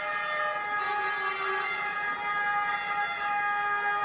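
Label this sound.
emergency siren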